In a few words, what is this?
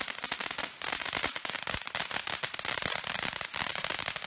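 firework fountain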